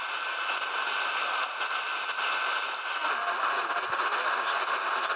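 Medium-wave AM reception from a Tecsun portable radio's speaker: steady hiss and static with only a weak station faintly underneath. The sound changes partway through, and there is a short click near the end as the tuning moves from 1440 to 1460 kHz.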